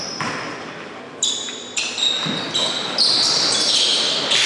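Basketball game play on a hardwood court: a few sharp bounces and knocks of the ball, then rubber-soled sneakers squeaking on the wooden floor, the squeaks coming thick and fast in the second half as players scramble for a rebound.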